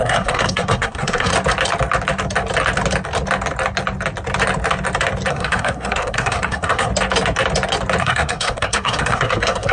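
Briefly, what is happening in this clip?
Continuous typing on a JUKI Celavi keyboard with Topre Hipro switches and 25 g domes, its feet extended: a dense stream of keystrokes.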